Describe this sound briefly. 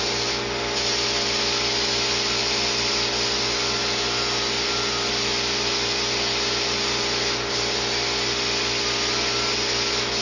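Lacquer spray gun hissing steadily as it sprays, cutting out for a moment a few times as the trigger is let go, over a steady machine hum.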